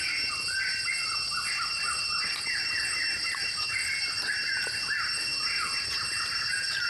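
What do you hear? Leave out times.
Birds chirping in rapid, overlapping calls, with brief pauses, over a steady high-pitched hum.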